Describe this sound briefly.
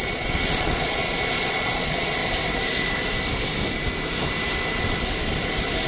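Embraer KC-390's IAE V2500 turbofan engines running steadily: a constant rumble with a high, even whine over it, neither building nor fading.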